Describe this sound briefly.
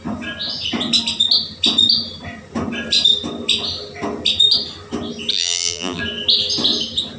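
Caged European goldfinch singing.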